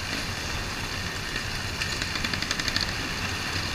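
Steady rumble of tyres and wind as an off-road bike rolls down a loose stony track, picked up by a camera mounted on the bike. A brief rapid rattle comes about halfway through.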